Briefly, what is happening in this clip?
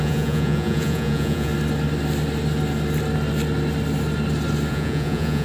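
Kubota DC-70 combine harvester's diesel engine running with a steady drone at an unchanging pitch.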